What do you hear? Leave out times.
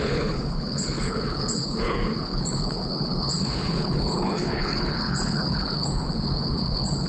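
Steady, high-pitched insect trill.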